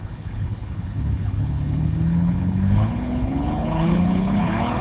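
Sports car engine accelerating hard: its pitch climbs, drops once about three seconds in as with an upshift, and climbs again.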